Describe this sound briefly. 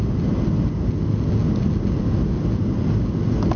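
Steady low roar of a Southwest Airlines Boeing 737's jet engines and rushing airflow, heard inside the cabin over the wing during the landing approach with the flaps extended.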